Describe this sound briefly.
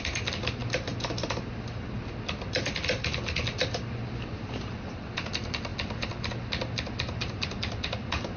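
Dataluxxx keyboard being typed on.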